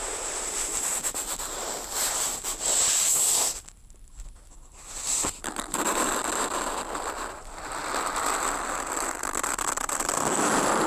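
Amplified scratchy brushing of brush strokes dragged across paper, picked up by contact microphones on the sheet. An ink brush stroke swells to its loudest about three and a half seconds in and breaks off. After a short near-silence and a click, a bundled twig brush scrapes across the paper and stops abruptly near the end.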